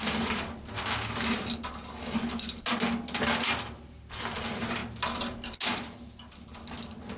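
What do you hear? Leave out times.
Irregular metallic clanks, knocks and rattles of parts being handled on an old Ford 600 tractor, over a steady low hum.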